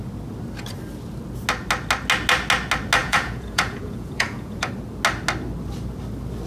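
Hard plastic clicking and tapping against a plastic tracheostomy-kit tray: a quick run of sharp clicks, about four a second, that thins out to a few separate taps and stops near the end.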